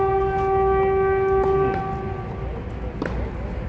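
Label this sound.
horn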